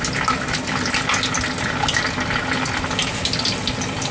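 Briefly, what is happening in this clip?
Battered tofu-and-mountain-yam fillet deep-frying in hot oil in a small pot, just lowered in: a steady sizzle full of small crackles and pops.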